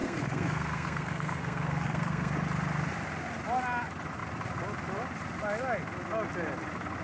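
A motor running with a steady low drone that cuts off about three seconds in. After that, people call out to one another.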